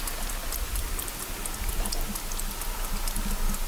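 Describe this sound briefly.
Meltwater dripping from snow and icicles on a canvas tent roof: many small, irregular ticks and patters of falling drops over a low steady rumble.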